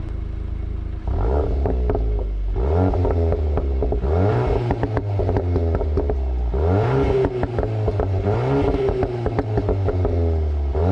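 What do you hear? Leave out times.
VW Golf 8 R's turbocharged 2.0-litre four-cylinder, through an Akrapovic exhaust, being revved while stationary.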